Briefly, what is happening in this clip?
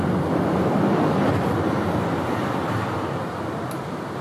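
A vehicle passing by.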